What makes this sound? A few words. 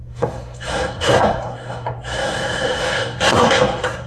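cordless drill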